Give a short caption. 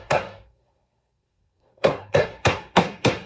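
Claw hammer driving a nail into the wooden wall of a birdhouse.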